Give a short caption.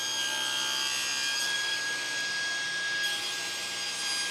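SawStop table saw running with its blade tilted, cutting a 20-degree bevel along a thick wooden board.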